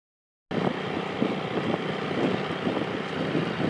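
Dead silence, then about a second in a sudden cut to steady outdoor noise, with wind blowing on the microphone.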